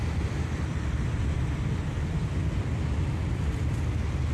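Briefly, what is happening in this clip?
Steady, loud low rumble of outdoor background noise.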